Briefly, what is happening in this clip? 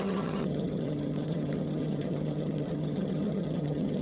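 Porsche 911 RSR (991.2) racing car's mid-mounted 4.0-litre flat-six on an open exhaust, very loud.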